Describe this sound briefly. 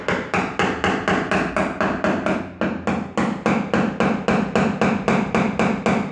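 Small hammer tapping a tap-down punch against a car's sheet-metal roof in paintless dent repair, knocking the panel smooth.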